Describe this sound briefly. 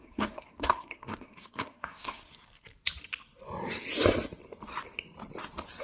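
Close-miked eating of jjajangmyeon, black bean sauce noodles: steady chewing, broken by several loud slurps of noodles.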